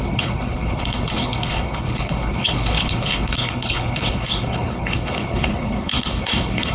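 Small hand tools handled at a repair bench: irregular light clicks and scrapes, with a few sharper clicks about five and a half seconds in, over a faint steady hum.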